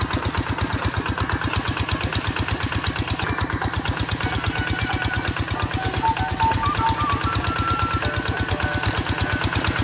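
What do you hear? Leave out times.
Small single-cylinder diesel engine of a two-wheel tractor running steadily while under way, a fast even beat of firing strokes.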